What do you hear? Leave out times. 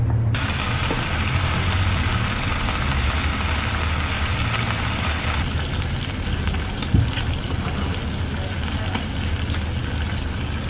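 Bacon and diced Spam sizzling in oil in a nonstick frying pan while being stirred with chopsticks.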